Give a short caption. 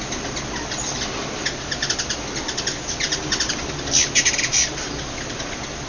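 Birds chirping.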